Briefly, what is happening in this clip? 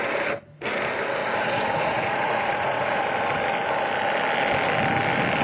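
Powered sailboat winch running under load as it hoists a person up the mast, a steady motor whine with a constant tone. It runs briefly, stops for a moment.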